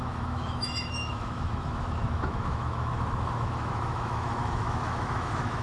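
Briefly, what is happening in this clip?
Diesel engine of a Doosan 225 crawler excavator running steadily as it digs and loads a dump truck.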